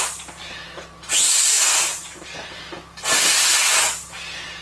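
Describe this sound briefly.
A large inflatable beach ball being blown up by mouth through its valve.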